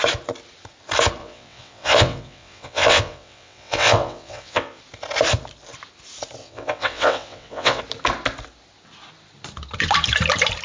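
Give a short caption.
Chef's knife cutting through raw peeled sweet potato and striking a plastic cutting board, one cut at a time.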